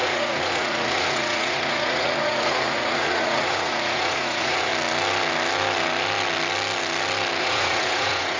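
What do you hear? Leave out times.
A mud truck's Cadillac engine held at high revs with its tires spinning in deep mud, stuck in the bog pit; the engine note wavers steadily up and down in pitch without letting off.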